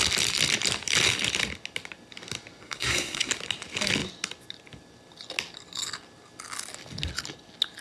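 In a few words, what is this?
chip bag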